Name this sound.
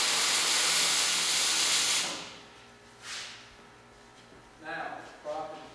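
MIG welder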